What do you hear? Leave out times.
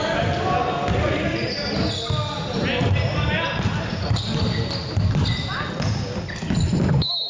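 Indoor basketball game on a hardwood court: a ball bouncing and players' voices calling out, echoing in the large hall. A few short high whistle blasts.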